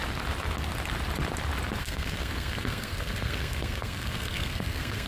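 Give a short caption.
Steady spring rain falling on the street and surroundings, an even hiss dotted with frequent, irregular sharp taps of drops landing close by.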